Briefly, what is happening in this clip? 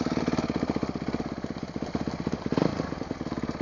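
Dirt bike engine running at low trail speed, the throttle opening and closing.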